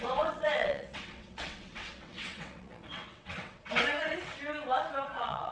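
A voice heard from another room, its words unclear, in two stretches about half a second in and in the second half, with a few light knocks in between.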